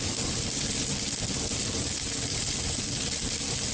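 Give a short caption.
Wood fire burning in a fireplace: a steady hiss and low rumble of flames with frequent small crackles and pops from the logs.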